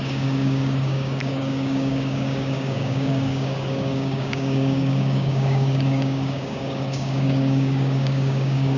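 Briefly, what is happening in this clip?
Steady low mechanical hum with broken higher hum lines and a few faint clicks, typical of supermarket ambience.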